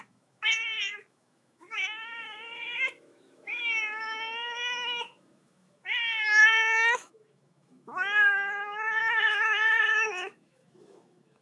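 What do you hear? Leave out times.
Domestic cat meowing and yowling over and over.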